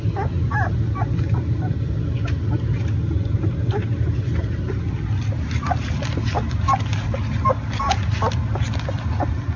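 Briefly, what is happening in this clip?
Puppies whimpering in rapid strings of short, high squeaky yips, in two bouts. A steady low rumble runs underneath.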